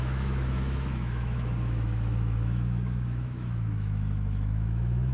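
Motorcycle engine running steadily, its pitch rising and falling slightly, with a rushing noise over it.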